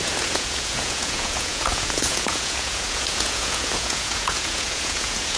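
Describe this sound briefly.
Steady hiss of light rain falling in the woods, with scattered sharp clicks through it.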